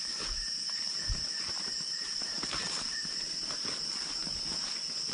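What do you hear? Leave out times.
Steady high-pitched drone of forest insects.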